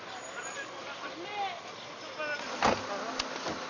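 Cars pulling up on a driveway with faint voices around them. About three seconds in comes a sharp click from a car door being opened, followed by two lighter clicks.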